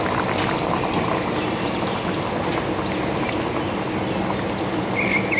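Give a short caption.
Tomato-based okra stew bubbling and simmering in a pan, a steady bubbling hiss with small crackles, broken by a few sharp knocks.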